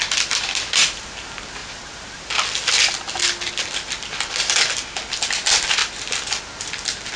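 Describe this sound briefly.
Small clear plastic jewellery packet being handled and opened, crinkling and rustling in short irregular bursts.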